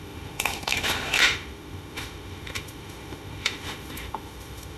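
Plastic wire egg slicer being handled over a glass plate: a quick run of sharp clicks and knocks about a second in, the last the loudest, then a few faint ticks.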